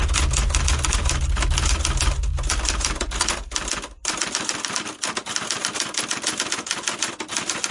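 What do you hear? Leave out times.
Typewriter keys clacking in a rapid run of keystrokes.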